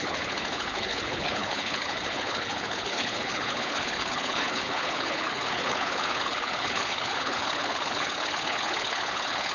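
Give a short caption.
Amusement-park ambience: crowd chatter mixed with the steady mechanical noise of rides running.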